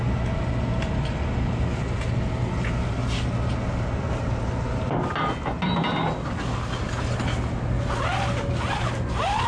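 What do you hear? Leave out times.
Semi-truck diesel engine idling steadily, with a handful of sharp metal knocks and clanks.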